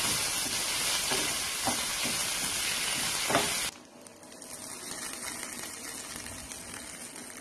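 Curry leaves, dried red chillies and mustard seeds sizzling loudly in hot oil in a small steel tempering pan, with a few sharp pops. About three and a half seconds in it cuts to a much quieter sizzle that slowly dies away as the hot tempering sits on the coconut chutney.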